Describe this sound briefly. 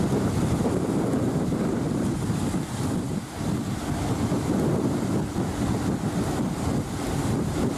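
Twin-engine F-15 fighter jet on landing approach: a loud, continuous rushing roar mixed with wind buffeting the microphone.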